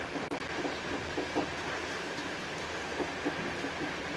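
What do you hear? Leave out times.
Steady rolling noise of a passenger coach of an express train at speed, heard from inside, with wheels clicking over the rails.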